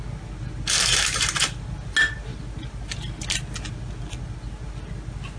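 A short rustle, then one sharp clink with a brief ring as the silicone pastry brush knocks against the glass bowl of glaze, followed by a few faint soft dabs of the brush on the dough.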